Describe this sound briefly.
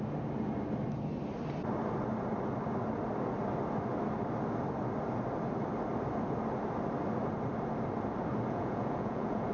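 Cabin noise inside an Airbus A340-300 airliner in flight: the steady roar of its CFM56 turbofan engines and the rush of air past the fuselage, heard from a window seat.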